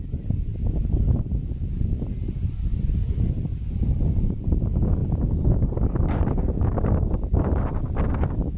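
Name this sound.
rooster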